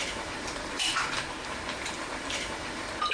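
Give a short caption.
Kitchen clinks.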